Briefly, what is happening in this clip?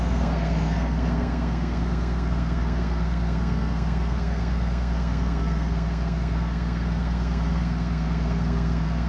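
ULPower UL520iS six-cylinder aircraft engine and propeller running steadily at about 1,200 rpm on a ground run, heard from the cockpit.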